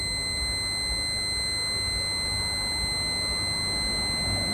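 Handheld breathalyzer giving a steady, unbroken high-pitched tone while the driver blows a continuous breath sample into its mouthpiece.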